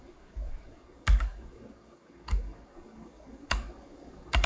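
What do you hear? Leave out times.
Keystrokes on a computer keyboard.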